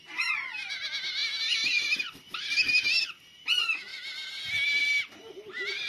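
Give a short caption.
Young honey buzzard calling again and again.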